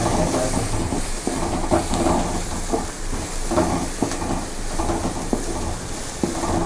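Chopped onions with garlic and ginger sizzling in hot oil in a steel kadai, with a wooden spatula scraping and stirring them in repeated strokes.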